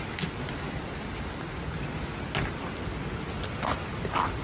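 Plastic catalyst bottle being opened by hand: about six short clicks and scrapes as the cap is twisted off and the neck is worked at.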